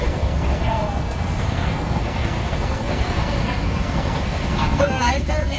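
Steady low rumble of a moving vehicle heard from inside its cabin, with people's voices talking over it, more clearly near the end.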